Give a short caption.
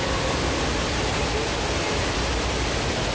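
Steady rushing background noise, even and unbroken, with faint voices murmuring underneath.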